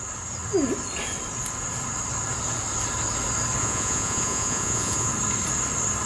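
Steady high-pitched insect-like trill, like crickets, runs throughout. About half a second in there is one faint metallic click as the differential ring gear is rocked against its pinion for a backlash check.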